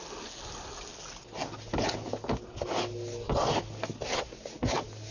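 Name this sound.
shovel mixing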